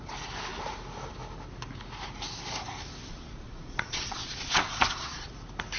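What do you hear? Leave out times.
Paper pages of a hardcover book being turned and smoothed flat by hand: several soft papery swishes and rustles.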